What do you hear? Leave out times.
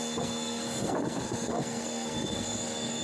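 Pressure washer motor running with a steady, even hum, with a few short irregular bursts of spray noise over it.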